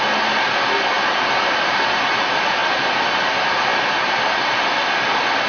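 Hot-air rework station blowing a steady hiss through its nozzle while heating a GDDR5 memory chip on a graphics card board.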